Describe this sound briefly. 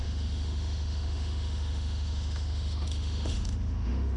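Farm machinery engine running hard under load, its revs dipping and rising several times.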